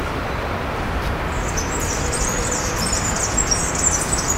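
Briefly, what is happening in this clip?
Outdoor ambience.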